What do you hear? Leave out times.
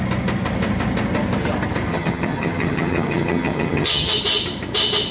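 Suzuki Satria motorcycle engine running at idle.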